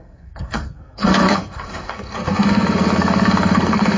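JUKI DLN-9010A-SH heavy-duty needle-feed lockstitch industrial sewing machine stitching through 16 layers of denim. A short burst of stitching comes about a second in, then steady, rapid stitching from about two and a half seconds in.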